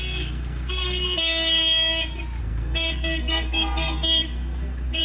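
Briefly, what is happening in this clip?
Car horns honking in celebration.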